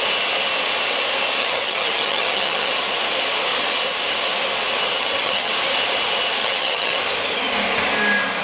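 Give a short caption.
Table saw, its blade tilted to 45 degrees, running with a steady high whine while a strip of thin plywood is fed along the fence to shave a small chamfer on its edge.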